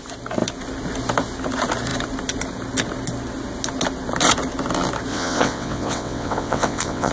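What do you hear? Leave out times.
Irregular small clicks and scrapes of a screwdriver working at plastic wire connectors and wiring, over a steady low hum.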